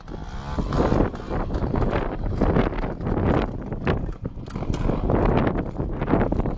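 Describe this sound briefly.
Trials motorcycle engines running and revving as riders climb a rocky stream section, the pitch rising and falling several times.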